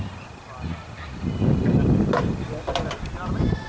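Low, uneven rumble on an outdoor microphone, loudest a little before halfway, with a sharp knock just past halfway and a fainter one about half a second later. Faint voices sit underneath.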